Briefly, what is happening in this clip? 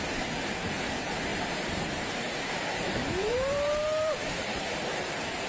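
Loud, steady rush of violent tornado wind driving heavy rain and hail.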